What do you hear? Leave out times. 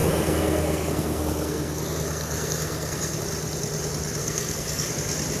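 Passenger train pulling out of a station.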